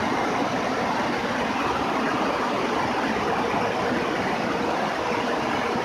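Steady rain falling: an even hiss of countless drops that neither rises nor falls.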